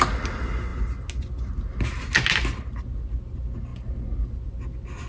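Wire strippers snipping thin insulated hookup wire: a couple of clicks at the start and a louder pair of sharp snips about two and a half seconds in.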